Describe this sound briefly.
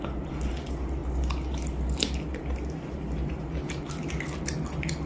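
Close-up eating sounds of spicy chicken feet: repeated wet, sticky bites and chewing with many small sharp clicks as skin and cartilage are pulled off the bones.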